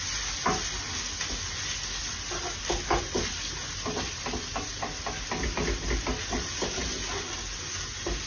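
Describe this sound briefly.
Salmon pieces sizzling in a frying pan, stirred with a wooden spatula that scrapes and clicks against the pan.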